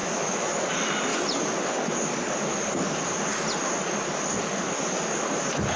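A steady, high-pitched insect chorus with a few faint clicks and a soft knock about five and a half seconds in.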